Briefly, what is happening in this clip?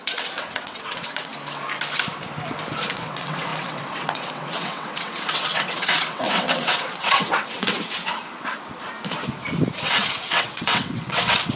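A dog tugging and swinging on a rope toy hung from a tree branch: uneven bursts of rustling, scuffing and creaking, with the dog's own vocal noises.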